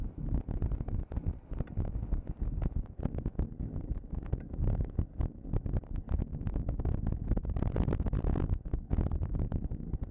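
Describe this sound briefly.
Wind buffeting the microphone of a camera carried on a moving bicycle, with many small knocks and rattles from road vibration.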